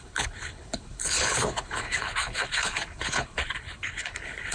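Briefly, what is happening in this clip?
Planner pages being pressed onto and worked along the metal discs of a discbound planner: a dense run of small snapping clicks.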